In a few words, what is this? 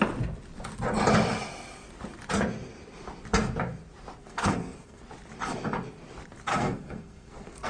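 hand seamer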